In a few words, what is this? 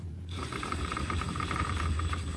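motor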